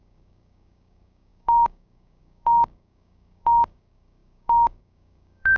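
Countdown beeps on a commercial tape's slate: four short tones at the same pitch about a second apart, then a fifth at a higher pitch.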